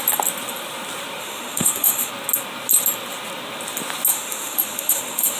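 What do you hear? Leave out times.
A Boston terrier's collar tags jingling in short, irregular clinks as the dog shakes and tugs at a stuffed plush toy, with soft rustling of the toy and its stuffing.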